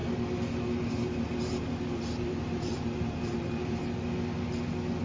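Rust-Oleum camouflage aerosol spray paint hissing in short, repeated bursts, just under two a second, as the can is worked in quick strokes. A steady low hum runs underneath.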